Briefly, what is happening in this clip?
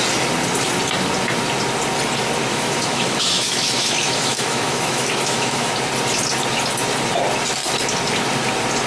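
Wet kitchen sounds of fish being prepared by hand.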